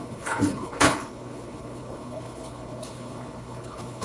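A few light clicks and knocks from things being handled on a kitchen countertop, over a faint low hum.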